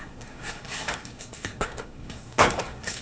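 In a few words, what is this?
card pack wrapper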